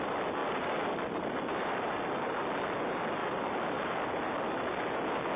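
Steady wind buffeting the microphone, a loud, even rushing noise with no breaks.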